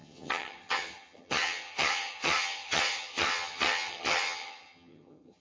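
Hammer blows on metal during the fitting of a small monkey crane: about nine evenly paced strikes, roughly two a second, each ringing briefly.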